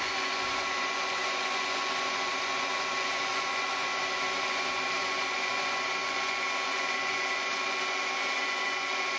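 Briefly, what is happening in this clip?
Star SR20R Swiss-type CNC lathe running a part program: a steady machine whine made of several held tones.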